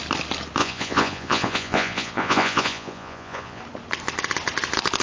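Paintball markers firing strings of sharp pops. There is a short lull a little past halfway, then a fast, even string of shots near the end, about ten a second.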